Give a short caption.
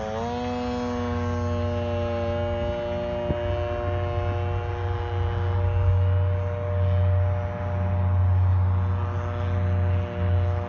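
Gas engine of a radio-controlled model airplane in flight, its propeller buzz swinging up and down in pitch as it manoeuvres.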